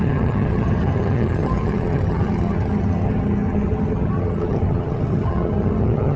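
A steady engine drone.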